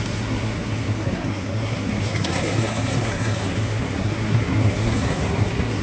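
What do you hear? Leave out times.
Wind buffeting the microphone beside open river water.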